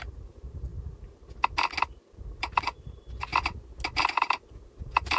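Keys of a Redragon K596 mechanical keyboard being typed on in short, quick bursts of clicks with gaps between them, about six bursts.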